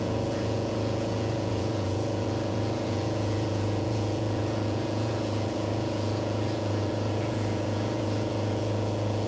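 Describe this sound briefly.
Torrent 400 parts washer running: its pump hums steadily under the hiss of the pressurised spray.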